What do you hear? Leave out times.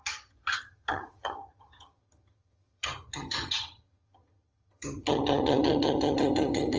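Hammer tapping a sharpened screwdriver used as a chisel, chipping ceramic tile around a concealed mixer's wall box, in repeated bursts of quick light blows with short pauses between them. The tile edge is being chipped back bit by bit so the mixer's trim plate can sit flush.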